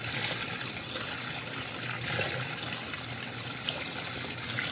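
A 2017 Speed Queen top-load washer filling: a stream of water pouring from the fill inlet into the tub, a steady rush of water.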